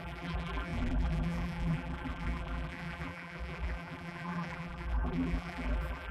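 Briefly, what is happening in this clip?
John Deere 410G backhoe loader's turbocharged diesel engine running, its note swelling in several bursts as the loader hydraulics lift and lower the front bucket.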